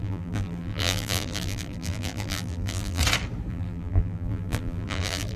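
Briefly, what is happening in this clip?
Diamond painting being worked: irregular crisp clicks and crinkly crackles as resin drills are pressed onto the sticky canvas and the clear plastic cover sheet is handled, sometimes singly and sometimes in quick clusters.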